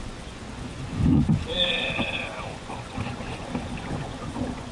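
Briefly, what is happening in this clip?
Kayak being paddled on calm water.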